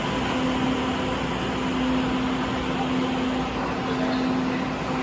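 Steady hum of MBTA Green Line light-rail trains in an underground station: one constant tone over a low rumble.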